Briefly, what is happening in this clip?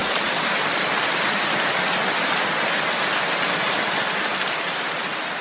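A steady, even hiss like rain, slowly fading out.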